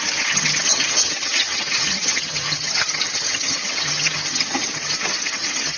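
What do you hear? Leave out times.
Sliced onions sizzling and frying as they drop into hot oil in a pressure cooker, with a steady hiss and now and then the click and scrape of a steel ladle stirring against the pot.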